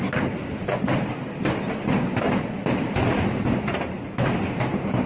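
Aerial fireworks bursting in a rapid, irregular string of bangs, about a dozen in a few seconds, over a steady rumble from the display.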